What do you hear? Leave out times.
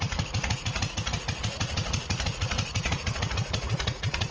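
Harley-Davidson Shovelhead air-cooled V-twin, just kick-started on a freshly rebuilt S&S Super E carburetor, running cold and not yet tuned.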